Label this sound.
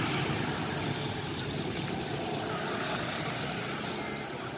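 motorcycle traffic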